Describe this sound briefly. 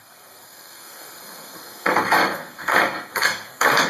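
Closed wooden interior door rattling in its frame and at its knob and latch.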